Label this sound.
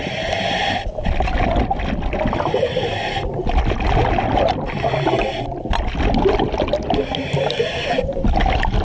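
scuba regulator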